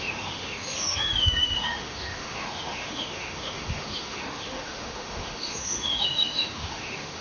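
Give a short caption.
Several small birds calling.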